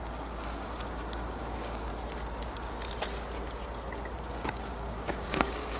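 Brushed 35-turn electric motor of an Axial Honcho RC crawler whining faintly as the truck creeps over leaf litter and stones, with a few sharp clicks in the second half, the loudest near the end.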